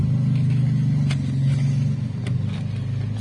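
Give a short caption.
A motor vehicle engine running steadily at a low pitch, with a few light clicks of cardboard and paper packaging being handled.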